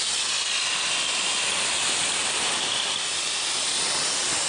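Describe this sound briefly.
Compressed-air undercoating spray gun with a suction-feed bottle spraying Fluid Film rust-proofing oil: a loud, steady hiss of air and oil mist that shifts a little in tone as the nozzle is moved around.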